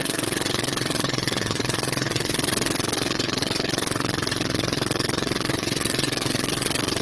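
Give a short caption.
Motorboat engine running steadily at speed while towing.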